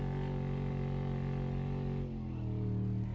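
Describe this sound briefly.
Carbureted 4.8-litre V8 with headers in a 1999 Chevrolet S10 pickup, heard from inside the cab under way.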